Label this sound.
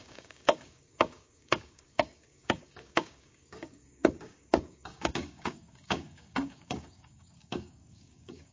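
chopping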